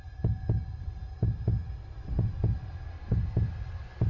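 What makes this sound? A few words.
soundtrack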